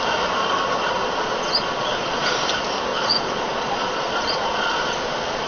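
Small backyard songbirds giving short, high chirps, about half a dozen spread over a few seconds, faint over a steady background hiss.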